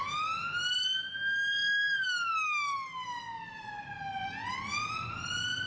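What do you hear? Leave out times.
Police car siren sounding a slow wail.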